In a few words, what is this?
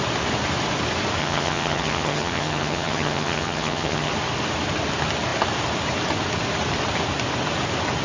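rain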